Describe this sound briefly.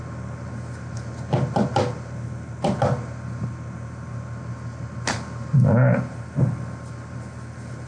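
Trading cards and card holders being handled on a table: scattered light clicks and taps.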